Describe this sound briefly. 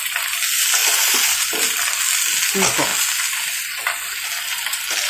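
Fried noodles sizzling in a stainless steel wok while a spatula stirs them together with pea shoots, with a few short scrapes and knocks of the spatula against the wok.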